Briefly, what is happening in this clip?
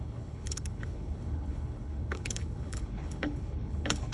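Click-type torque wrench ratcheting in short runs of sharp clicks on the cylinder head bolts, bringing them to 25 N·m on the first tightening pass.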